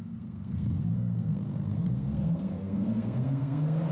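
Vauxhall Astra Mk4 with an aftermarket 'scooby' exhaust pulling away hard from idle. The exhaust note gets louder about half a second in, then climbs steadily in pitch as the car accelerates. It is loudest near the end as the car passes close.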